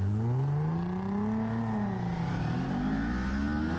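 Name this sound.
motorcycle engine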